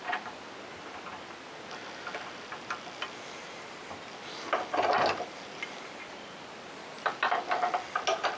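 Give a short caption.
Scattered metallic clicks and clinks of a tap wrench and thread tap being handled on and against a metal manifold block during hand tapping.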